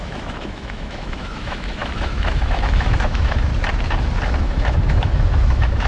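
Wind rumbling on the microphone of a moving bicycle, over a constant crackle of small clicks; the low rumble grows louder about two seconds in.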